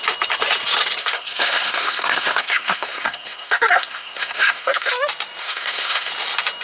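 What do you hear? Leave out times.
Packing being handled: foam inserts pulled out of a cardboard box and a plastic bag crinkled off a UPS unit.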